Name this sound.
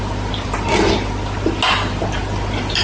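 spoon and bowl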